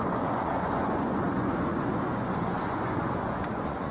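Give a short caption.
Road traffic noise, a steady rush of passing vehicles that fades slowly.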